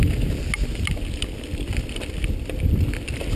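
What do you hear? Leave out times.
Action camera moving along a rough dirt trail: a steady low rumble of wind and movement, with irregular sharp clicks and rattles throughout.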